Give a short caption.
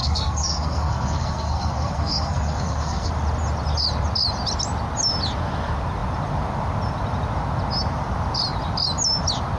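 Male common reed bunting singing.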